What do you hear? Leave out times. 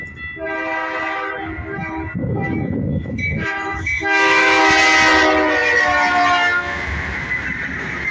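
BNSF freight locomotive's multi-chime air horn blowing for a grade crossing: a long blast, a short one.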